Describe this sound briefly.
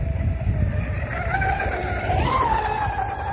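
Brushless-electric RC catamaran (SSS 3674 2075 kV motor on 6S LiPo) running at speed and passing close by.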